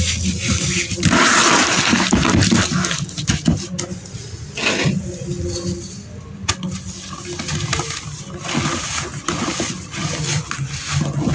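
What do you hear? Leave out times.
Hands crushing wet sand-and-cement balls, which crumble into grit with an irregular gritty crunching and crackling.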